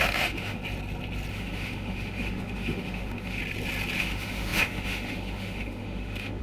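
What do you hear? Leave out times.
Aquarium water stirred by a hand as it catches a small fish, sloshing and trickling.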